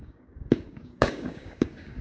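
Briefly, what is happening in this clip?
Fireworks firing shot after shot.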